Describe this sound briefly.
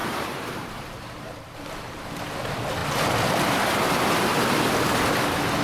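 Sea surf washing on a shore with wind.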